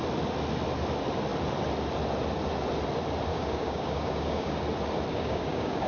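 Steady drone of a Cessna Caravan's turboprop engine and propeller heard from inside the cabin, loud and unchanging.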